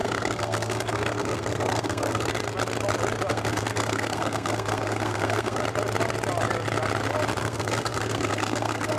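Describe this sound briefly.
Supercharged, nitromethane-fuelled engine of a fuel altered drag car idling steadily.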